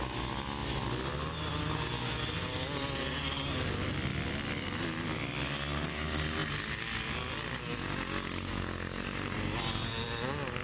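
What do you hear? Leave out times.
Several motocross bikes' engines revving as the bikes ride past on a sand track, several at once, each engine's pitch rising and falling with the throttle.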